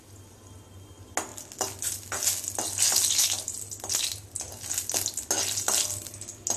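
Dried red chillies sizzling in hot oil in an aluminium kadai, with a steel spoon scraping and clinking against the pan as they are stirred, starting about a second in.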